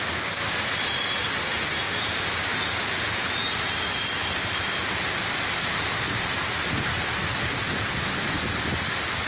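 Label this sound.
rain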